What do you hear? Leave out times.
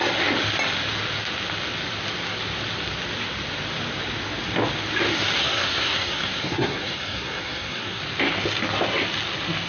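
A metal spoon stirring and scraping cabbage fry coated in spice powder in a metal kadai, over a steady sizzle of the frying vegetables.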